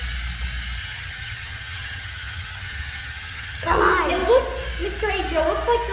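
LEGO Mindstorms NXT robots' electric drive motors whirring and gears grinding steadily as the two robots push against each other in a stalemate. Voices come in about four seconds in.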